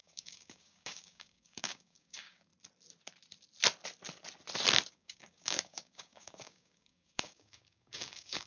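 Plastic packaging being pulled and torn off a handbag by hand, without scissors: irregular crinkling and tearing rustles with short pauses, the loudest bursts about four and five seconds in.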